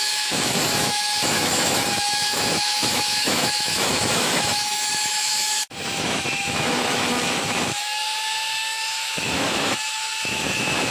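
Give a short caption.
Angle grinder running with a steady high whine, its disc grinding a metal tube and throwing sparks. The grinding hiss breaks off and comes back many times as the disc is lifted and pressed again.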